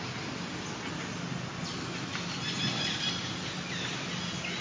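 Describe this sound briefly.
Outdoor forest ambience: a steady low hum.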